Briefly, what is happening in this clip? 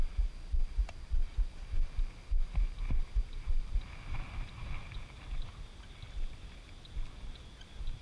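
Low, irregular thumping and buffeting on the microphone.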